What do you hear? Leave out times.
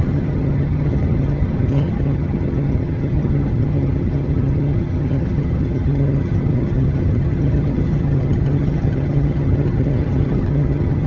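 Steady low rumble of road and engine noise heard from inside a car cabin while driving at highway speed.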